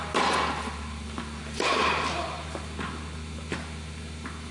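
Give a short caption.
A tennis ball bounced lightly a few times.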